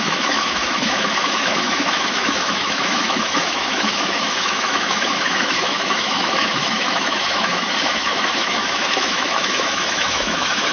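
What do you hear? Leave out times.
Water from an artesian spring pouring down over rock, a steady rushing splash with no break.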